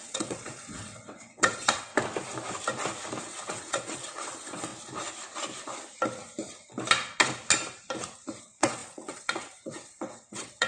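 A spatula stirring and scraping thick masala paste in a nonstick pot, in quick irregular strokes and taps against the pot, over a soft sizzle as the paste with its spice powders fries.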